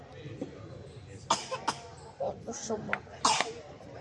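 A person coughing, several short coughs in the second half.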